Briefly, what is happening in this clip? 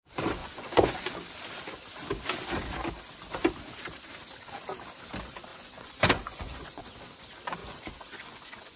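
Insects buzzing steadily in a high band, with faint scattered knocks and rustles.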